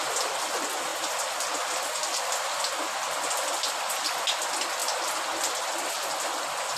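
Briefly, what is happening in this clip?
Steady rain falling, an even hiss dotted with many sharp taps of drops striking a surface.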